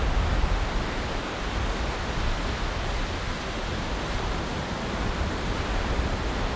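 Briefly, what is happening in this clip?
Wind gusting on the microphone as a fluttering low rumble, over a steady hiss of surf from the incoming tide.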